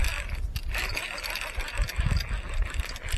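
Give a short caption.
Fishing reel being cranked as a hooked fish is reeled in, its gears whirring steadily with a couple of short pauses.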